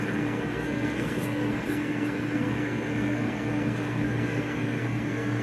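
Steady mechanical hum, like a small motor or fan running, with a few constant low tones under an even hiss.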